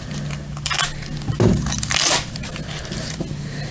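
Foil wrapper of a trading-card pack being torn open: a sharp click, then a thump, then a short crinkly rip just after two seconds in.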